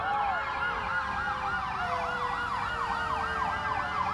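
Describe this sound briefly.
Several fire engine sirens sounding at once.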